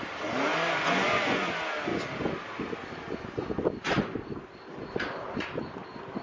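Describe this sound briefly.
The 2.5-litre four-cylinder engine of a 2014 Scion tC running at low revs as the car creeps forward. There is a steady hum.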